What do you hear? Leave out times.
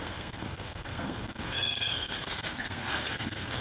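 Small twig fire of damp wood crackling, with sharp pops scattered through.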